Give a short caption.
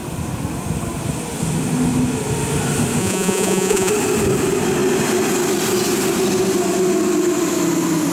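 Hanshin 5000-series 'Jet Car' electric commuter train running in and braking, with a rumble of wheels on rail.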